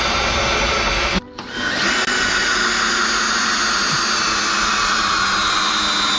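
Cordless DeWalt drill boring a long bit into a pine post, its motor whining steadily. It stops for a split second about a second in, restarts, and the whine then slowly drops in pitch as the bit works into the wood.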